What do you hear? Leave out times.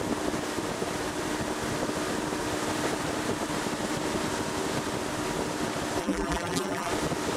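Boat motor running steadily under way, a constant hum, with wind buffeting the microphone.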